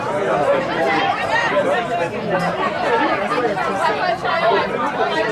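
Several people talking at once in French, overlapping chatter with no single voice standing out.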